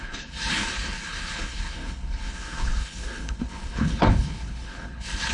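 Shovel scooping and throwing chopped straw: rustling swishes of straw, with one sharp knock about four seconds in.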